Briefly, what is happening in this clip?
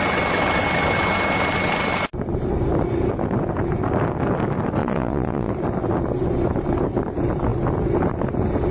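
Steady helicopter engine and rotor noise with a high, constant whine.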